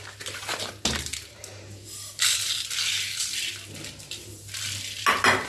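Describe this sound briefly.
Hands working on a plastic sheet over a wooden board: crinkling plastic with irregular taps and rustles as a sticky jaggery-sesame mass is pressed down.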